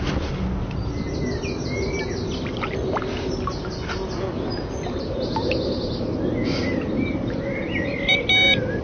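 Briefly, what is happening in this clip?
Songbirds singing short repeated high trills several times over a steady outdoor background noise.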